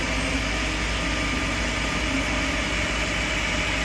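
FDM 3D printer running a print: a steady hiss from its cooling fans, with faint shifting whirs from the stepper motors as the direct-drive print head moves.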